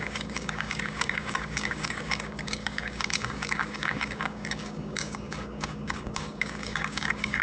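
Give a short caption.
Kitchen food-prep handling: scattered knocks and clinks.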